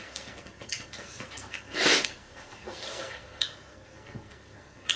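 People eating by hand at a table: scattered small clicks and taps, with one short, loud breathy sniff through the nose about two seconds in and a fainter one a second later.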